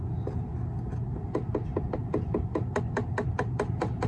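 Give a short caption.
Motor oil glugging out of a plastic quart jug into an engine's oil filler neck.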